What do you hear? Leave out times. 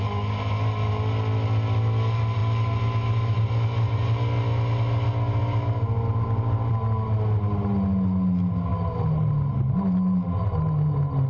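Dodge Neon SRT-4's turbocharged 2.4-litre four-cylinder heard from inside the cabin under hard acceleration.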